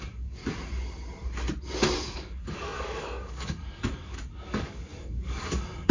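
A man breathing hard from exertion, in quick, short breaths about two a second with one longer breath about one and a half seconds in.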